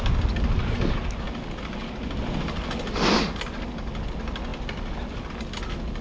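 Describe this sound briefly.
Wind buffeting the microphone on the move, a steady low rumble.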